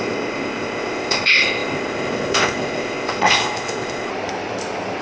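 Three light clinks of a metal spoon against cookware, about a second apart.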